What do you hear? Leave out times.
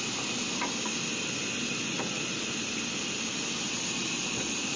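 Large vertical band saw running and cutting through a log: a steady, loud high-pitched whine and hiss that shifts abruptly in tone a few times.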